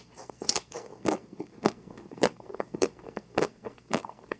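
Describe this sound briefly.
Biting into a nut-studded, chocolate-coated ice cream bar.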